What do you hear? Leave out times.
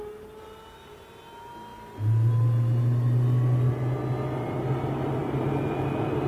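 Jet engine starting.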